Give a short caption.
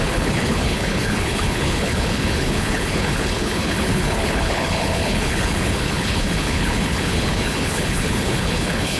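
Empty steel coal hopper cars of a freight train rolling past, their wheels clattering steadily over the rail joints with a continuous rumble.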